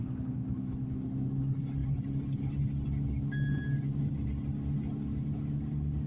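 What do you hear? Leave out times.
Steady low drone of a car's engine and tyres heard inside the cabin while driving.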